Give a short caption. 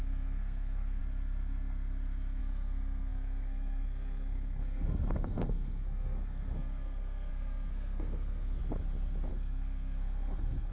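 Boat engine running steadily, a low, even rumble.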